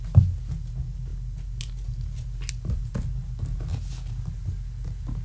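Kittens scampering and playing on a blanket over foam floor mats: light scuffles and taps, with one louder thump about half a second in, over a steady low hum.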